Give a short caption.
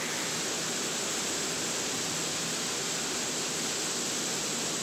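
Steady rushing noise of an LCAC hovercraft's gas turbines and lift fans running, with no clear pitch.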